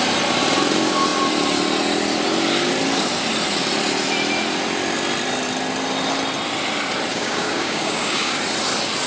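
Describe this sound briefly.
A motor engine running steadily over background noise.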